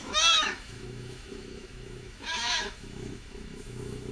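A cat meowing twice, short calls that rise and fall in pitch, about two seconds apart.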